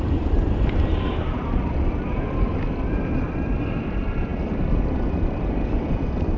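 Wind and road rumble on a bike-mounted GoPro microphone while riding an electric bike: a steady low rushing noise that cuts off abruptly near the end.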